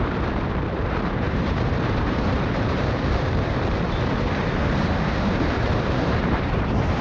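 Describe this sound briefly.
Wind buffeting the microphone of a moving Yamaha Tricity 125 scooter, a loud steady rumble mixed with road and engine noise.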